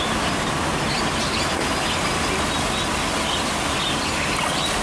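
Outdoor ambience: a steady background hiss with scattered faint bird chirps and a couple of small clicks.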